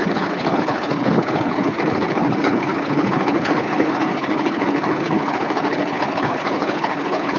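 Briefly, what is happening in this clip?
New Holland Al Ghazi tractor's diesel engine idling.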